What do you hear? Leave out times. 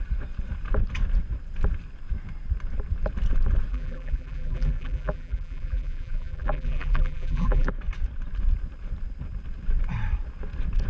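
Mountain bike riding fast down a dirt trail: steady low tyre and wind rumble on the GoPro's microphone, with frequent sharp knocks and rattles from the bike over bumps and roots.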